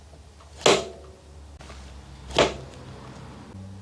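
Metal exhaust silencer of a BMW GS motorcycle tapped twice by hand, about a second apart and a second and a half apart; each tap rings briefly with a bit of echo, almost like a chord.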